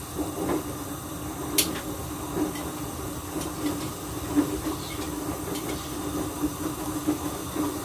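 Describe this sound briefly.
Pot of chicken soup at a rolling boil.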